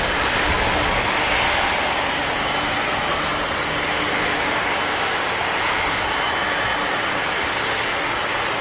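Boeing 747-400F freighter's four jet engines at low taxi thrust: a steady rumble and hiss with a thin high whine over it.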